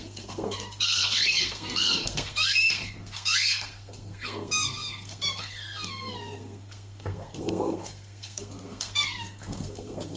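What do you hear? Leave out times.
Rubber squeaky dog toy squeaked over and over as a dog chews it, in three spells of rapid high squeaks.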